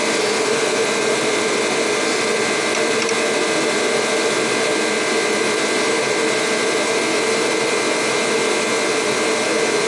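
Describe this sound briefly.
Shop heater running with a steady roar. A few sharp clicks of tools being handled cut through it.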